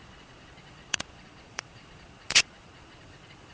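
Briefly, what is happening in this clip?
Irregular sharp clicks, about a dozen spread unevenly, over a faint steady hiss.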